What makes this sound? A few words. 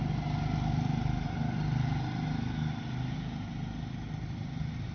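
engine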